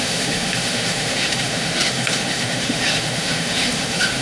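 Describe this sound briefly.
Unpacking a boxed pair of speakers: the fabric bags and the carton rustle and crinkle, with a dozen or so sharp clicks and knocks as the speakers are handled, over a steady hiss.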